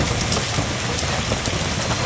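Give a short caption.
Heavy rain drumming steadily on a camper trailer's roof, heard from inside as a dense patter of countless drops.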